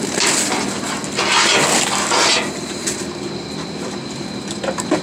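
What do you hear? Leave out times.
Plastic trash bags crinkling and rustling as hands rummage through a dumpster, in several long bursts with small clinks and knocks.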